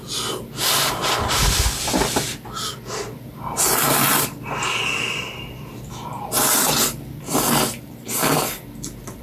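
Ramen noodles being slurped and eaten: a run of noisy slurps with breaths between them, the longest about three and a half seconds in, followed by several shorter ones.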